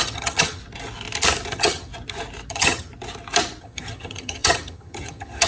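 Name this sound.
Lego mechanism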